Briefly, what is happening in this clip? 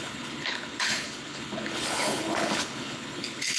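Sharp metallic clinks and clatter of hand tools and metal parts being handled.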